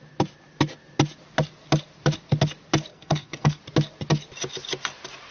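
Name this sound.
digging tool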